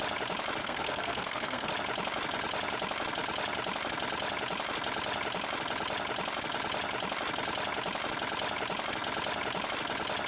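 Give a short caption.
A small single-cylinder diesel engine running steadily, with a fast, even knocking beat that does not change.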